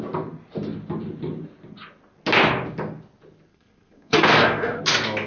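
Table football (foosball) play: sharp knocks and thuds as the ball is struck by the plastic figures and the rods bang in the table, four main hits with the loudest two close together near the end.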